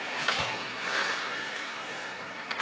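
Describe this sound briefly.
Ice hockey play: skate blades scraping and carving on the rink ice.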